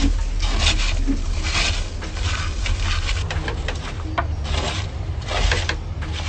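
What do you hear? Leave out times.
Hand mixing sliced rose apples with salt in a clay pot.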